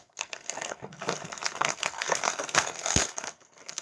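Plastic toy packaging crinkling and crackling with rapid small clicks as small toy pieces are worked out of it, with one sharp knock a little after three seconds in.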